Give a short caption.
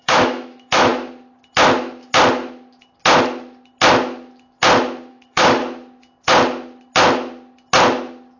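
FN 509 9mm pistol fired in two strings of shots, each ringing off the walls of an indoor range.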